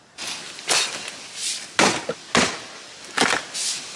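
An axe striking and splitting rounds of jarrah, about five sharp chops at an uneven pace, beginning suddenly about half a second in, with softer knocks and rustles of wood between them.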